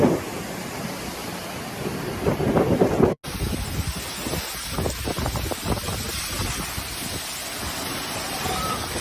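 Hurricane wind gusting and buffeting a phone's microphone. About three seconds in it cuts abruptly to another recording of gusting wind with heavy wind-driven rain.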